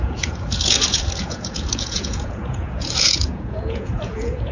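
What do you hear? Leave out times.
Orange kittens and a cat crunching dry kibble.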